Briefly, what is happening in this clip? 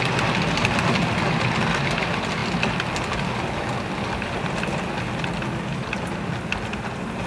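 Model freight train of hopper cars rolling along layout track: a steady rumble and clatter of small wheels on the rails that swells and eases.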